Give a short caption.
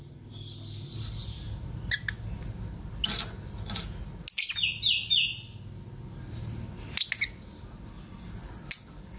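Fischer's lovebirds chirping in quick runs of sharp high calls.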